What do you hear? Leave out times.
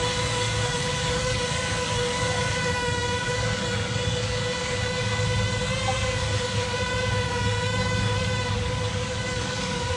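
Feima Robotics J.ME quadcopter drone hovering in flight, its propellers giving a steady whine over a low rumble.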